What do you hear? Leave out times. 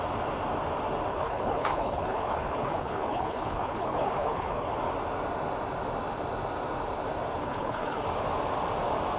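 Workshop dust collector running steadily, a constant rush of air and motor noise.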